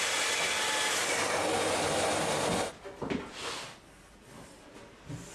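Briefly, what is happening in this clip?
Festool plunge-cut track saw ripping along its guide rail through a rough-sawn oak board, trimming off the waney edge and sapwood.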